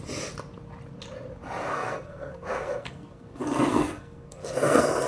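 Instant ramen noodles being slurped from chopsticks, about five noisy slurps with the last two the loudest.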